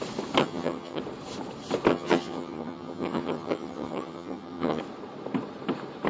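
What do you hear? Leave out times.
Inside a moving car: steady engine and road noise with many irregular sharp bangs and pops from New Year's fireworks going off around the car.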